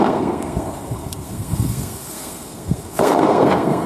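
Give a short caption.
Firecrackers (Böller) going off.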